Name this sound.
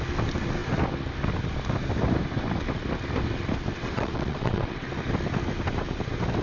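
motorcycle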